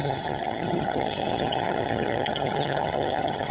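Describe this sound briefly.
Muffled underwater bubbling and rushing heard through a GoPro's waterproof housing, with louder bursts of scuba regulator exhaust bubbles several times.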